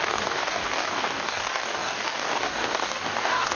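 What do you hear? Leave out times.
Steady rain pattering close to the microphone, a dense even hiss of many small drop ticks.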